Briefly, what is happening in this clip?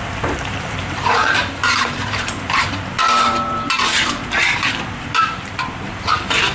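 Metal spatula scraping and stirring chilli sambal paste and coconut milk around a steel wok.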